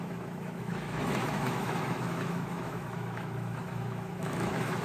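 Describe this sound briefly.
Electric food processor running, its shredding disc grating soft Havarti cheese as pieces are pushed down the feed tube. A steady motor hum runs under a grinding noise that swells as cheese is fed.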